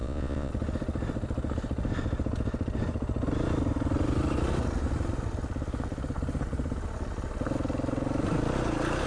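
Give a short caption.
Adventure motorcycle engine running steadily under way.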